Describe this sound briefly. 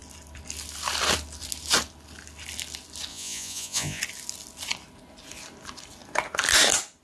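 Fingers squishing and poking slime, clay and foam-bead slime (floam): irregular crackling, crunching and sticky tearing sounds in short bursts, with brief pauses between them.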